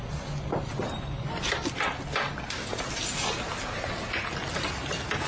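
Household clatter: a string of separate sharp knocks and clinks, ending in the loudest crash.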